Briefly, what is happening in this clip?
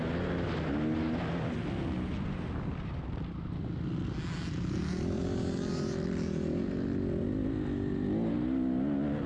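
Motocross motorcycle engines racing, revving up and down repeatedly as they accelerate and back off.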